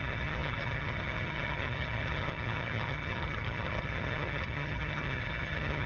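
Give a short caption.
Cub Cadet riding mower's engine running steadily while mowing, heard close up from low at the front caster wheel, with a fluttering low rumble.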